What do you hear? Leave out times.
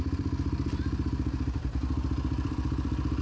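Yamaha Raptor 700 quad's single-cylinder four-stroke engine idling hot with a steady, even, fast thumping beat.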